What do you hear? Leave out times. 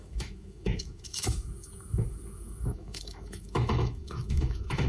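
Sharp clicks and knocks of small hand work.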